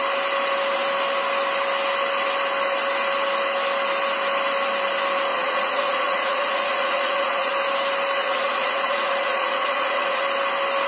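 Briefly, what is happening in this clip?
Small high-speed electric motor running steadily: a constant whine over a hiss, starting abruptly and holding one speed throughout.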